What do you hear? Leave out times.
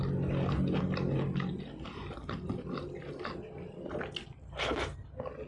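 Close-miked chewing and wet mouth sounds of someone eating roast chicken by hand: a steady run of lip smacks, clicks and chewing throughout.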